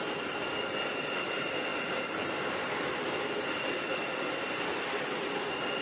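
High-speed electric train moving past a station platform: a steady rush of wheel and running noise with a thin, steady high whine over it.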